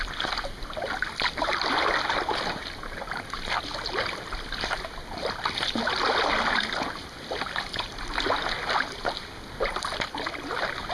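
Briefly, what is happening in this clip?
Kayak paddle strokes in calm water: repeated splashes of the blades, with water dripping and trickling off them between strokes.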